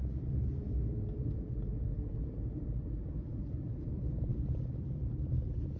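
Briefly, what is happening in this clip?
Steady low rumble of a car moving, engine and road noise heard from inside the cabin.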